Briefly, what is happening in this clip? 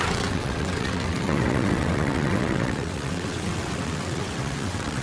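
Gold dredge wash plant running: a steady engine drone under water rushing across the sluice deck and pouring off its edge.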